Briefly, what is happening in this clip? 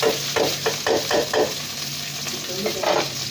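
Sliced onions and green chillies sizzling in hot ghee in a metal kadai, with a metal spatula scraping and knocking against the pan as they are stirred. This is the stage of frying the onions until lightly browned.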